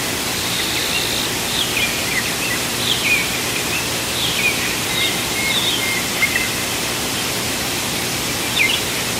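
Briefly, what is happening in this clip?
Birds calling.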